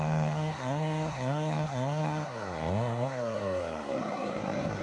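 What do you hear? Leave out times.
Stihl MS 382 two-stroke chainsaw ripping a log lengthwise at full throttle.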